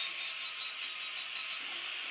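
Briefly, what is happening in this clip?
Angle grinder with an abrasive disc grinding the steel frame and handle of an old hacksaw: a steady hissing grind over the motor's whine.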